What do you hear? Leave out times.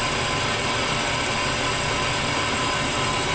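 Ryobi drill press running with a Milwaukee glass drill bit grinding into a water-wetted glass plate. A steady high-pitched whine sits over the motor's running sound.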